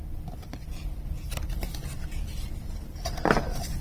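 Baseball trading cards being handled and slid against one another in the hands: soft rubbing and light clicks of card stock, with a slightly louder click about three and a half seconds in.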